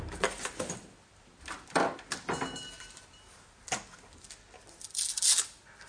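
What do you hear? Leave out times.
Handling noises: a long lance drawn out of its fabric carry case with rustles and a dull knock.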